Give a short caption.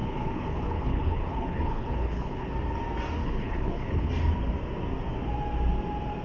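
CSR Zhuzhou light rail train slowing to a stop.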